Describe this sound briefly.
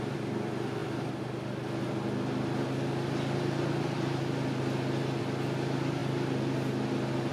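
A motor running steadily: an even mechanical hum with several low steady pitches.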